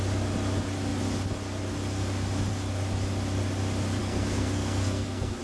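Pontoon boat's outboard motor running steadily underway, a constant low drone with the rush of water and wind noise over it.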